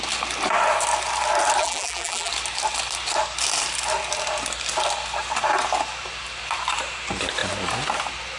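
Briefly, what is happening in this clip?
A thin plastic packaging bag crinkling and rustling in irregular bursts as a computer mouse is pulled out of it, mixed with scattered clicks and knocks of a cardboard box and cable being handled.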